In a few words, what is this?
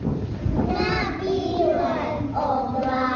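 children singing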